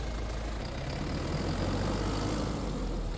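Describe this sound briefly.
BharatBenz 1117 truck's diesel engine idling steadily, heard close to the open engine bay.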